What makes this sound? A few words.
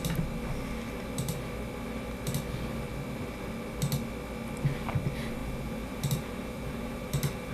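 computer mouse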